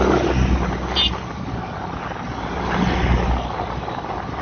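Motorcycle riding in traffic: engine rumble and wind noise, the low rumble easing off about three and a half seconds in. A brief sharp click about half a second in.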